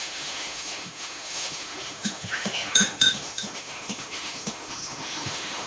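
Kitchenware clinking twice in quick succession about three seconds in: a utensil striking a metal tray or bowl, with a short ringing tone. Underneath is a soft, steady rustle of breadcrumbs as kibbeh balls are rolled by gloved hands.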